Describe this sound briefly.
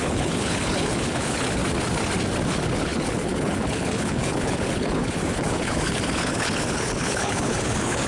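Class 37 diesel locomotive 37714 working hard under load, its English Electric V12 engine running with a steady drone and rush of wind and rail noise, heard from an open coach window.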